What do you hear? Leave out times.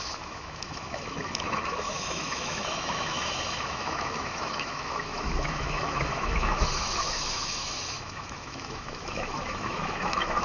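Scuba divers breathing through their regulators underwater.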